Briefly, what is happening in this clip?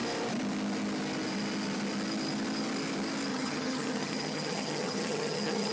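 Tuned Renault Clio's engine heard from inside the cabin at racing speed on a circuit lap.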